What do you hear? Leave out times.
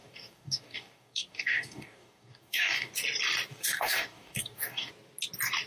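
People chewing crunchy Japanese snack sticks with their mouths close to the microphone.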